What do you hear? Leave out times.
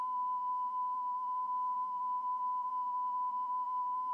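Steady test tone of about 500 Hz fading in.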